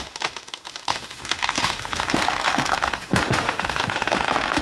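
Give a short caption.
A felled old-growth tree coming down through the canopy.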